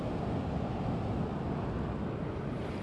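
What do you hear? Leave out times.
Sea surf washing over rocks, a steady rushing of water, with wind on the microphone.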